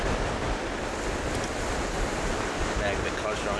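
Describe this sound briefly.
Sea waves breaking on the beach in a steady wash of surf.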